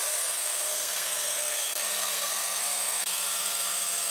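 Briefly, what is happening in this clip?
Band saw running and cutting a wooden block along a curve.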